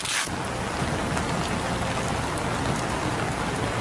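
Steady rain falling, an even hiss, with a brief swish about a third of a second in.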